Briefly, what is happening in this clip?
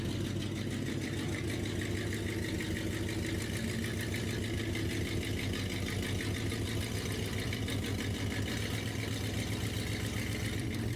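1978 Chevrolet pickup's engine running at low speed as the truck is maneuvered slowly at close range: a steady, loud, deep exhaust note.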